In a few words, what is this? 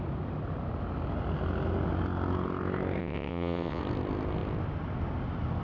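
traffic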